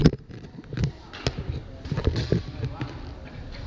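Scattered sharp cracks of badminton rackets hitting shuttlecocks, with a few thuds, echoing in a large gym hall, and players' voices in the background. The loudest knock comes right at the start.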